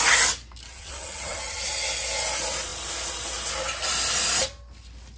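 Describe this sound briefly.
Aerosol spray can hissing through its straw nozzle onto a brake rotor and caliper in bursts.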